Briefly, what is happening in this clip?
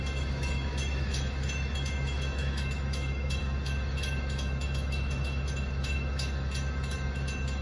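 Grade-crossing bell ringing with rapid, even strokes, over the steady low rumble of a diesel locomotive at the crossing.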